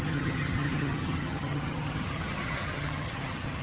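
A motor vehicle engine hums steadily nearby over a constant low rumble, then fades out about halfway through.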